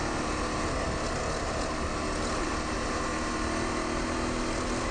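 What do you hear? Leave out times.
Aprilia Tuareg 660's parallel-twin engine running steadily while the motorcycle is ridden over a gravel and sand track.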